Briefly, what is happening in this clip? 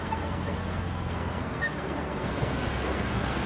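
Semi truck diesel engine running at low speed while the truck manoeuvres slowly. The engine note steps to a different pitch a few times.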